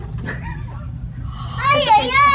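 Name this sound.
voice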